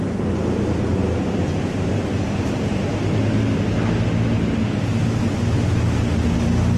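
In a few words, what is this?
cat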